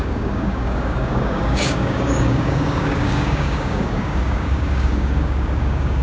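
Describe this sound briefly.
City street traffic running steadily with a low rumble.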